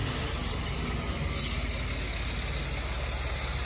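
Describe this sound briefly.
Fire trucks' diesel engines idling steadily with a low drone.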